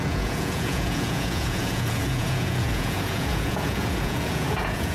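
Double-bone lamb chop sizzling steadily as it sears in hot olive oil in a frying pan, with a couple of sharp pops near the end.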